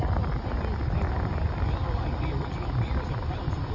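Low, uneven rumble of a car running, heard inside the cabin, with indistinct radio talk from the car's speakers.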